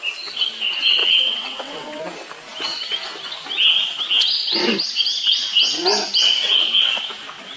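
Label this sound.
monkey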